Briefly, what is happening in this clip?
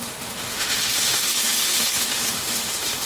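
Cubes of rice-flour cake frying in oil in a nonstick pan.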